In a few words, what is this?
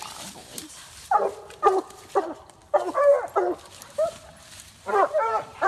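hound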